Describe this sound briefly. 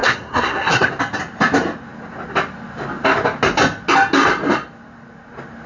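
Kitchen clatter: pots, dishes and utensils knocking and clinking in several separate bursts, over a steady low hum.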